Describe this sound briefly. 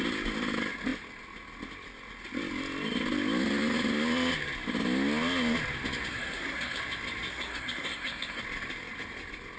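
Dirt bike engine revving up and dropping back again and again as it is ridden along a rough trail, with the bike clattering over bumps.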